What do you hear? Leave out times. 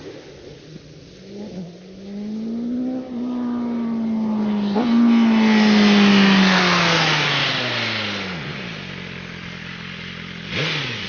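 BMW M1000RR's inline-four engine on its stock exhaust, revving hard as the motorcycle accelerates past.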